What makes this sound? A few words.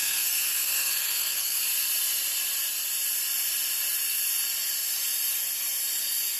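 cutting torch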